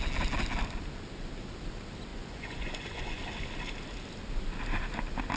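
Soft rushing of river water and wind on the microphone, swelling and easing. From about four and a half seconds in, a run of sharp clicks and rustles from the fly rod and line being worked as a trout is hooked.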